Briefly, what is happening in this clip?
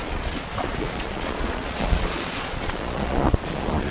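Wind buffeting the microphone over small surf washing and foaming around a kayak in shallow water, with a couple of light knocks.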